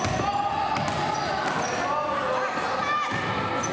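Basketball game play in a gymnasium: the ball bouncing and sneakers giving short squeaks on the hardwood floor, with players' and onlookers' voices echoing in the hall.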